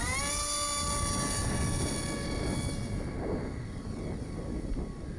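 Electric motor and propeller of a small foam radio-control plane spinning up in a rising whine over about half a second at launch, holding a steady high whine, then fading after about three seconds. A loud low rumble runs underneath.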